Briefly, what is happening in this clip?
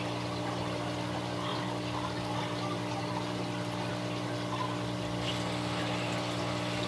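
Steady hum of an electric water pump running, with a faint trickle of water.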